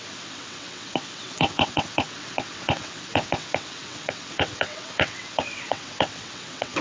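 Stylus tip tapping on an iPad's glass screen while writing by hand: a run of short, sharp clicks at irregular spacing, several a second, starting about a second in.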